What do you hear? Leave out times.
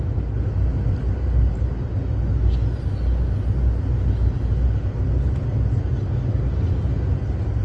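Amtrak passenger train running, heard from inside a car as a steady rumble and rattle.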